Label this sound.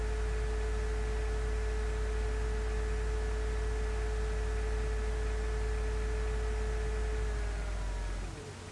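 ringing tone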